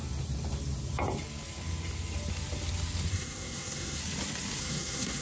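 Raw marinated flank steak sizzling on hot grill grates, a steady hiss. A sharp click sounds about a second in, and a fainter one near the end.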